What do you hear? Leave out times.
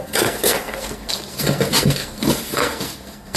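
Cardboard delivery box being opened and unpacked.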